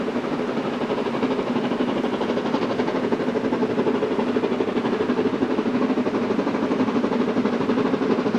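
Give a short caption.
Steam locomotive approaching under power, growing steadily louder.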